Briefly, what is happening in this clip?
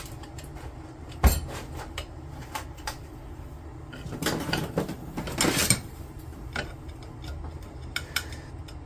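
Metal-on-metal clicks and knocks of hand tools and a coil spring against the aluminium 4L60E pump body as a stiff pressure regulator spring is worked into its bore. The clicks are scattered.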